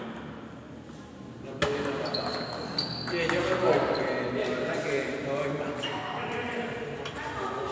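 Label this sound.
table tennis ball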